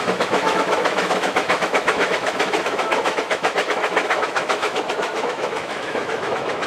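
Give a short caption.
Two Vale of Rheidol narrow-gauge steam tank locomotives working a train double-headed.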